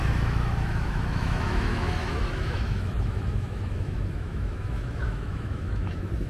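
Street traffic noise: motor scooter engines running past close by over a steady low rumble, which drops a little about halfway through.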